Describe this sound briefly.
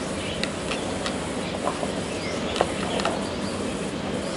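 Sugar glider chewing nuts from a plastic dish: faint, scattered crunches and clicks over a steady low background noise.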